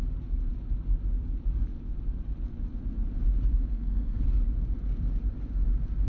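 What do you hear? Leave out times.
Steady low rumble of a vehicle travelling along a paved road, with wind buffeting the microphone.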